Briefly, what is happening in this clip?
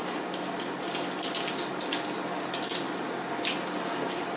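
Kitchen knife slicing into a peeled pineapple's juicy flesh to cut out the eyes: scattered short wet cuts and squelches with the odd click of the blade, over a steady low hum.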